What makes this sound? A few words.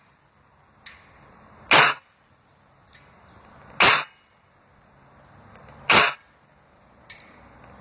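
airsoft rifle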